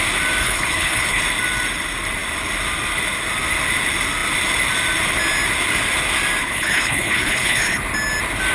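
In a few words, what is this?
variometer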